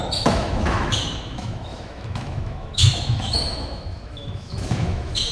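Racketball rally: repeated sharp smacks of the rubber ball off rackets and the court walls, the loudest about two and a half seconds in, mixed with short high squeaks of players' shoes on the wooden court floor.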